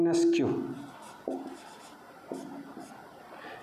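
Marker pen writing on a whiteboard: faint short strokes about a second apart, following a drawn-out spoken word at the start.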